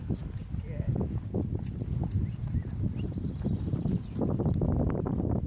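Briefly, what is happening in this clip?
A horse walking on sand, its hooves falling at a walking pace, with a person's footsteps alongside.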